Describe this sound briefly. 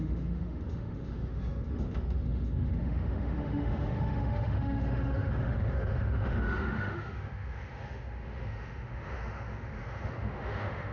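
Interior noise of an NJ Transit Multilevel rail coach under way: a steady low rumble of the train running on the track.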